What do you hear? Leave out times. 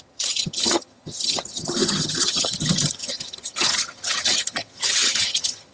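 Plastic shrink-wrap being torn and crinkled off a cardboard box by hand, in irregular bursts of tearing and crackling.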